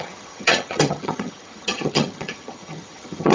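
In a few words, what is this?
bolts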